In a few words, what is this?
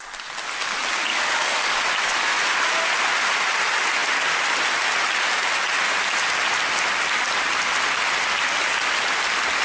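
audience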